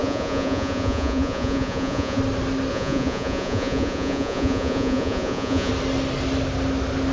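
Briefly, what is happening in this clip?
Steady machine noise of bicycle-component fatigue and durability test rigs running, with a constant hum over it.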